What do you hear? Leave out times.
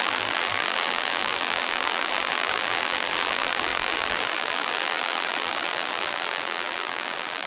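Small waterfall splashing down over rock.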